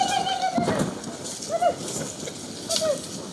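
A woman ululating at a Zulu ceremony: one high trilling cry held for about a second and a half at the start, then two short calls.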